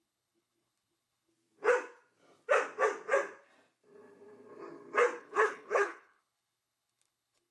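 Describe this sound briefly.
Doberman barking in quick volleys of two to four barks.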